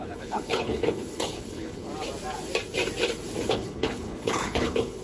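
Metal wok spatula scraping and clinking against a steel wok while stir-frying a nest of noodles, in irregular strokes over a steady frying sizzle.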